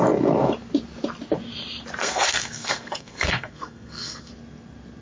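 A person eating Milk Duds candy: short crinkly, crunchy bursts from handling the candy and putting it in the mouth, loudest about two to three and a half seconds in, then fainter mouth sounds.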